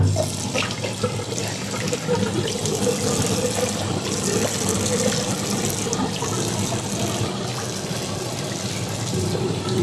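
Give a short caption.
Water running steadily from a lever tap into a washbasin.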